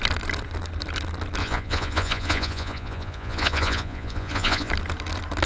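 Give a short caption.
Mountain bike ridden fast over a rough dirt trail: steady, uneven clattering and rattling of the bike over the bumps, with a low rumble underneath.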